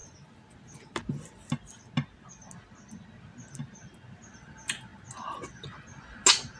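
Eating fufu by hand with okro and ogbono soup: soft wet clicks and squelches as the fufu is torn and scooped through the slimy soup, then a sharp wet mouth smack about six seconds in as the morsel goes into the mouth. Faint high chirps repeat throughout.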